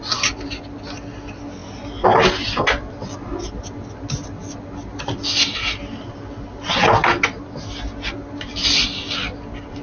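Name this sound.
book page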